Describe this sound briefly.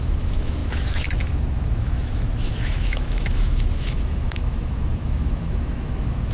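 Handling noise of a spinning rod and reel: scattered small clicks and scrapes over a low rumble.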